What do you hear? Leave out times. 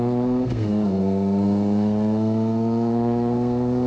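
Triumph Street Triple's inline three-cylinder engine pulling hard under way, its pitch climbing in each gear and dropping back at upshifts several times, with steady wind and road noise.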